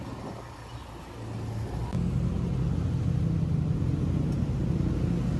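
Motor vehicle engine running with a low, steady rumble that grows louder about two seconds in.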